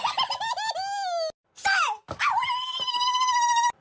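High-pitched squealing voice: a string of short sliding whines, a brief break, then one long wavering held squeal that cuts off just before the end.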